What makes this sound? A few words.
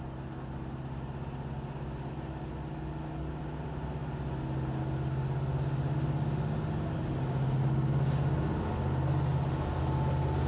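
diesel locomotive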